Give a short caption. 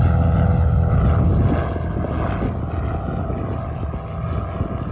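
Cessna 182 Skylane's six-cylinder piston engine and propeller running hard as the plane flies low overhead and climbs away.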